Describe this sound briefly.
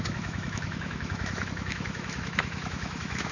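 Engine-driven water pump running steadily with a low drone while it drains the pond, over water trickling through the mud.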